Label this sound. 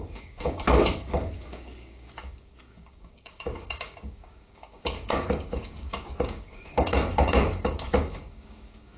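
swing arm pivot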